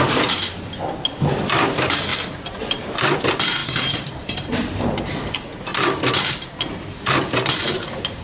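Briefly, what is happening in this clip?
Bench riveting presses clanking over and over as they rivet steel ball-bearing drawer-slide rails, with metal-on-metal clinks as rails and small parts are handled.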